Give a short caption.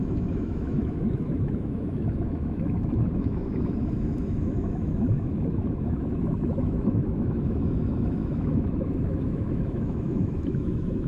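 Muffled underwater sound of bathwater, as heard with the ears or microphone below the surface: a steady low rumble with fine crackling.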